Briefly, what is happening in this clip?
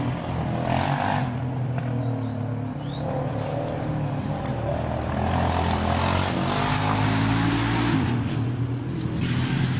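Road traffic from a busy roundabout: vehicle engines run with a low hum that rises and falls in pitch as they slow and pull away.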